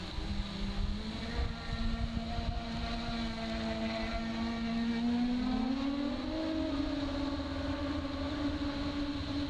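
Twin brushless outrunner motors of an RC race boat running with a steady pitched whine as the boat speeds across the water. The pitch climbs about five and a half seconds in and holds higher.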